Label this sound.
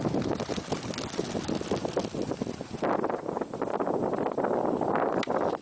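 wind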